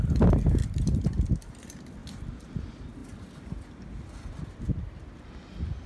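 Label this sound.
wind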